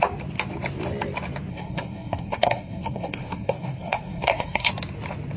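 Irregular small clicks and ticks of a screwdriver turning and seating in the screws of a water heater's wiring terminal block as the screws are loosened to free the wires.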